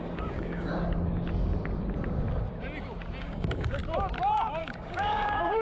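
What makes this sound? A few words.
wind noise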